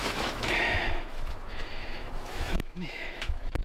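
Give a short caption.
Plastic bags and crinkly snack packaging rustling and rattling as they are rummaged through and sorted.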